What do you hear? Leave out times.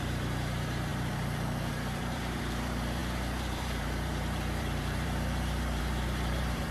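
Bandit stump grinder's engine running steadily at high throttle while the machine drives itself across the ground.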